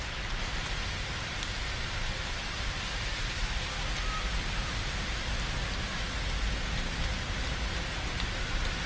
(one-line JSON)
{"title": "while windows are open, Maribor, Slovenia - autumn windy storm", "date": "2012-10-07 17:47:00", "description": "autumn sonic panorama of floating leaves and passers-by caught in the moment of unexpected haste", "latitude": "46.56", "longitude": "15.65", "altitude": "285", "timezone": "Europe/Ljubljana"}